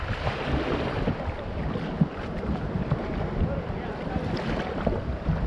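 Rushing whitewater of river rapids, with wind buffeting the microphone and one brief knock about two seconds in.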